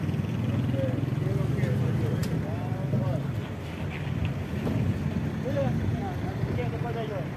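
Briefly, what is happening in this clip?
Motor vehicle engines running close by in street traffic, under indistinct voices.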